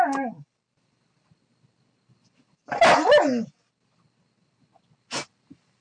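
Pet dog barking: a quick double bark about two and a half seconds in.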